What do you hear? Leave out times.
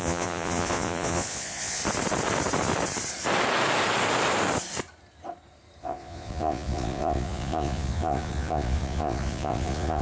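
Miniature live steam locomotive blowing off steam with a loud steady hiss, the steam venting from its open cylinder cocks.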